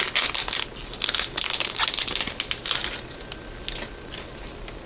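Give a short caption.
Foil wrapper of a Magic.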